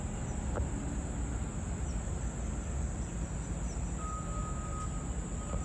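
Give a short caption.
Steady high-pitched insect drone of crickets over a low rumble.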